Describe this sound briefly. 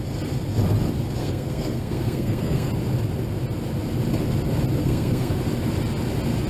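Glider cockpit noise during an aerotow takeoff run: the wheel rumbles over a dirt runway amid rushing air, with a tow plane's engine running ahead.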